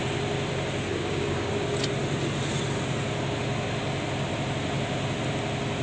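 Steady machine hum: an even rushing noise with a low steady drone underneath, unchanging throughout, with one faint tick about two seconds in.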